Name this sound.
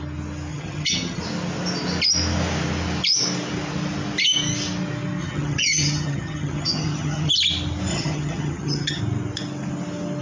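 lovebird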